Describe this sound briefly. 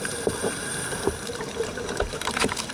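Underwater ambience on a scuba dive.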